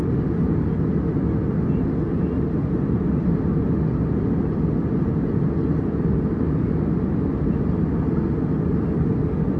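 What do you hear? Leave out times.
Steady in-flight cabin noise of an airliner: a deep, even rumble of engines and rushing air that does not change.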